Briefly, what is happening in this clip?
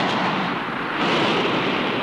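Jet roar of the Blackburn NA-39 (Buccaneer) and its two de Havilland Gyron Junior turbojets flying a display pass.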